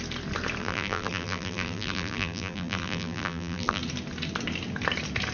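Hot frying oil sizzling in the bottom of a kazan, with scattered sharp crackling pops, as it heats up to fry meat.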